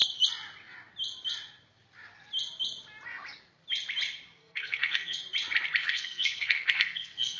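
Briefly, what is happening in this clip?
Caged common quails calling over and over, many short, sharp calls overlapping one another.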